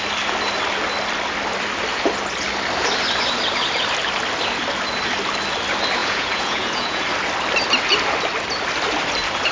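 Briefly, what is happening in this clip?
Common tern calling in fast, rapidly repeated series of sharp, high notes, several bouts in a row.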